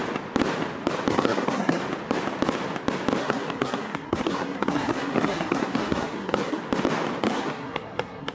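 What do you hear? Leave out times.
Fireworks display.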